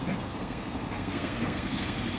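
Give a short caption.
Engine of a drum concrete mixer running steadily, mixing concrete for a roof slab pour.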